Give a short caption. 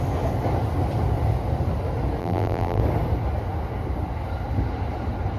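Running noise of a JR East E233 series electric train heard from the driver's cab at speed.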